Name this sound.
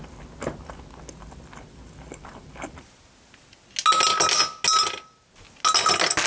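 ice cubes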